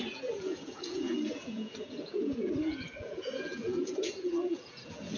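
Domestic pigeons cooing, several birds overlapping in a continuous warbling murmur, with a few sharp splashes and wing flaps from birds bathing in a shallow pan of water, the loudest about three and a half seconds in and near the end.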